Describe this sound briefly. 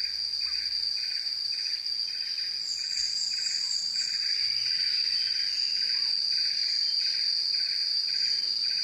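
Jungle insect chorus.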